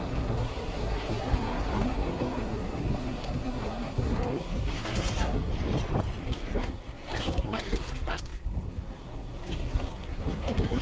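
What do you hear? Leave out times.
Mountain bike riding on dry dirt singletrack: steady wind rumble on the microphone with tyres rolling over dirt and dry leaves, and frequent clacks and rattles from the bike over bumps.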